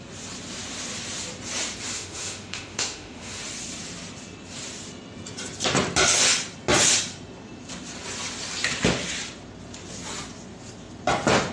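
Hands rubbing and rolling dough pieces in breadcrumbs on a stainless steel table, a soft gritty scraping, then loud metallic clanks and scrapes of an aluminium sheet pan knocking and sliding on the steel table, in two clusters about halfway through and near the end.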